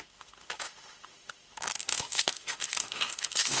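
Plastic wrapper being peeled and torn off a small capsule by hand: a few light clicks at first, then a dense run of crinkling and tearing from about two seconds in.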